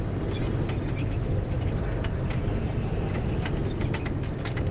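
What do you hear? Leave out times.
Crickets chirping in a steady, evenly pulsing high trill, a faint night-time insect chorus.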